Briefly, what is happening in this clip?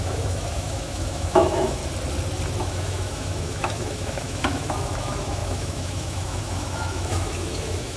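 A steel pot of broth boiling hard with the lid off, a steady bubbling, with a few light knocks of chopsticks against the pot.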